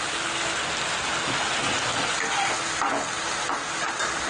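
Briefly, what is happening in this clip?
Tomato, onion, garlic and spices sizzling steadily as they fry in mustard oil in a pan.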